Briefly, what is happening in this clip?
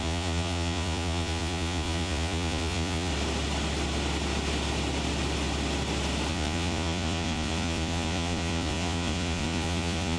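Cessna 172's piston engine and propeller droning steadily, heard from inside the cabin.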